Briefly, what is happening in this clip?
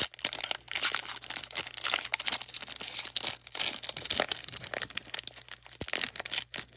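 A foil 2021-22 Panini Donruss basketball card pack being torn open by hand, its wrapper crinkling and crackling in a dense run of short rustles and snaps.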